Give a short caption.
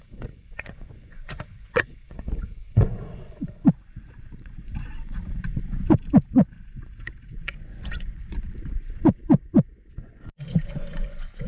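Underwater sound during a freedive with a pole spear.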